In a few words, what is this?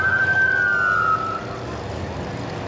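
siren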